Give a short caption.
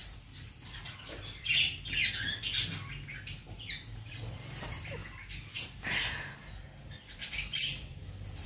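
Pet dogs whimpering and squealing in short, high, irregular cries: excited greeting whines at their owner's return.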